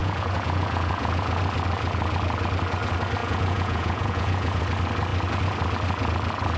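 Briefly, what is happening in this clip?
Renault Gordini 1800cc 16-valve racing engine of an Alpine A110 rallycross car, its throttle blipped again and again so the revs rise and fall quickly through its open velocity-stack intakes.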